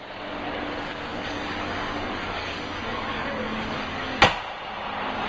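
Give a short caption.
Hockey game in a rink.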